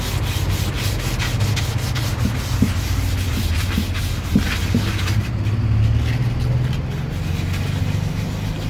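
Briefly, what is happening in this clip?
Sandpaper rubbed back and forth by hand over the wet plastic shell of a motorcycle top case: a continuous rasping scrub, with a few light knocks now and then.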